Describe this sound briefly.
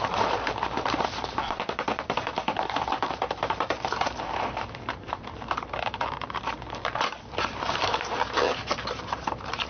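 Packaging being handled and crinkled, a dense, continuous run of small crackles and clicks.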